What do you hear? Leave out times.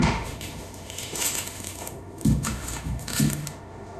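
Kitchen handling sounds.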